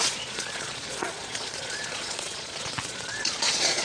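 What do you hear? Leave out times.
Drumstick pickle simmering and sizzling in thick masala syrup in an iron karahi while a spatula stirs it, scraping along the pan with a few sharp knocks against the metal.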